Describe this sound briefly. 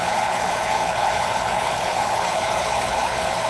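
Well jet pump motor running steadily, bringing the pressure tank up to pressure: a constant whine over an even hum, with no clicking or cutting in and out.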